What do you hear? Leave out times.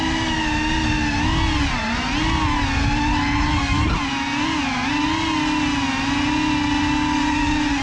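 Motors of a Cinelog 35 cinewhoop FPV drone whining in flight, several pitches rising and falling together as the throttle changes, heard through the GoPro mounted on the drone.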